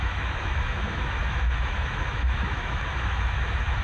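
Steady background hiss with a low rumble underneath: room tone picked up by the microphone during a pause in speech.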